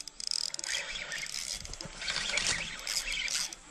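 Shimano spinning reel being cranked by hand, its gears and rotor giving a rough, clicking mechanical whir as line is wound in.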